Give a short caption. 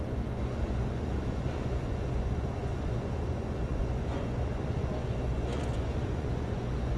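Steady low machinery rumble.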